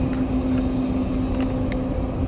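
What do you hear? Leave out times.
ETR500 electric high-speed train running away.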